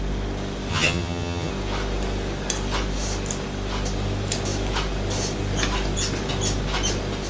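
Eating with a spoon from a ceramic bowl: scattered small clicks of the spoon against the bowl and mouth sounds while chewing, with one sharper clink about a second in, over a low steady hum.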